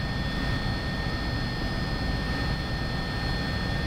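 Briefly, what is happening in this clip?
Cabin noise of an Agusta A109BA twin-turboshaft helicopter in steady cruise: an even high whine of several steady tones over constant low-pitched engine and rotor noise.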